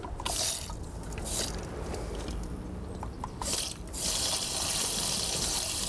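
Garden hose spray gun jetting water, first in three short bursts, then in a continuous spray from about four seconds in, washing out a clogged fitting by a drain.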